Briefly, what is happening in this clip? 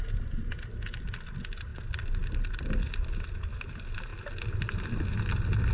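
Water sloshing and gurgling close around a camera at the sea surface as it dips under and comes back up, with bubbling underwater.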